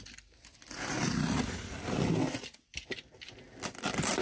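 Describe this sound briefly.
Cardboard box being opened and unpacked by hand: irregular rustling, scraping and tearing of cardboard and packing material.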